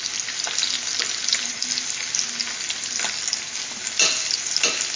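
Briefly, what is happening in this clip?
Hot dogs frying in a pan. The sizzle starts faint and grows steadily louder, with sharp clinks and scrapes of a metal spoon against the pan as they are turned.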